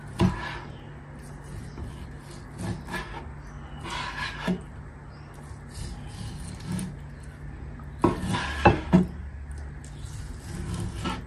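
Knife blade drawing through raw beef topside and scraping on a plastic cutting board while the meat is cut into thin slices: soft, scraping strokes, spaced irregularly a few seconds apart.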